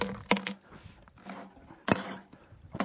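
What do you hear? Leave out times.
Cant hook biting into the bark and a large log shifting and rolling on a portable sawmill's steel bed: irregular knocks, clicks and scrapes.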